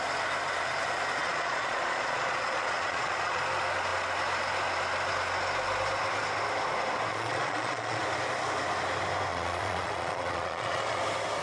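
Diesel railcar's engine running steadily as the train moves slowly along the track, a continuous low engine hum under a steady mechanical noise.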